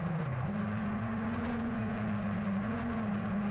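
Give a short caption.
Kart cross buggy's engine heard from the cockpit while racing on dirt.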